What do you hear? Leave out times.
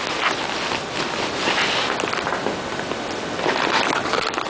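Close handling noise from a camera being held and moved: irregular rustles, scrapes and sharp clicks.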